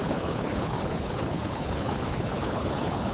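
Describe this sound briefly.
Steady rush of airflow and engine noise from a light airplane on final approach, with wind buffeting the microphone.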